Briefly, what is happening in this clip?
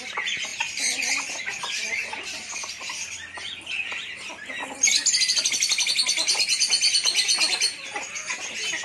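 A backyard flock of country chickens, including black Kadaknath birds, clucking and peeping continuously as they feed together.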